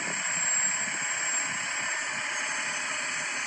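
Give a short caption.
City transit bus engine running.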